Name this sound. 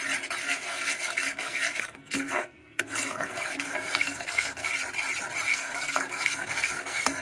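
spoon stirring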